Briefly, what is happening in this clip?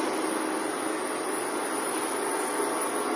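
Machine-shop machinery running: a loud, steady mechanical noise with a faint hum in it.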